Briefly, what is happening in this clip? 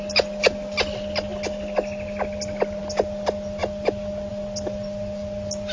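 Steady electrical mains hum in the live camera's audio feed.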